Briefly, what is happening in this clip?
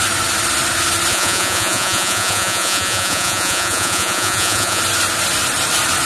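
Two-head horizontal band resaw on a sawmill line running and cutting a log slab into boards: a loud, steady machine din with a high whine.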